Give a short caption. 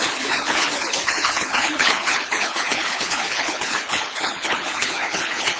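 Applause from a group of hospital staff clapping steadily.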